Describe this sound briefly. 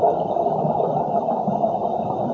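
Muffled underwater rushing and gurgling heard through an action camera's housing below the surface, from scuba divers' exhaled bubbles.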